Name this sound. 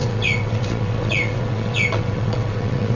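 bird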